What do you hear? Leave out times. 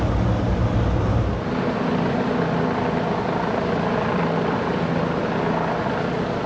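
Street-scene audio of police vehicles running, a steady engine and traffic rumble.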